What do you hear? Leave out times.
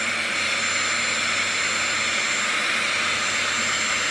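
Handheld hot-air dryer blowing steadily over a wet watercolour painting to dry the paint.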